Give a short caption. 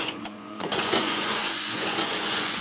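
Aerosol spray lubricant hissing through a thin extension straw in several long bursts with short breaks between them, worked into a motorcycle's electric-windscreen arms and screw-drive tubes to free a binding mechanism. A steady low mechanical whir runs underneath.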